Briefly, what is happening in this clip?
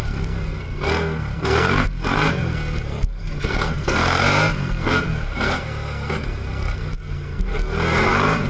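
Racing ATV's engine revving up and dropping back over and over as the rider works the throttle along a rough trail, with clatter and scraping from the machine bouncing over bumps.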